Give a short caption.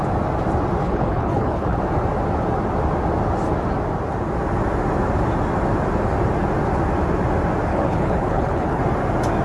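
Steady rush of in-flight cabin noise aboard a Boeing 777-300ER: engine and airflow noise, even and unchanging.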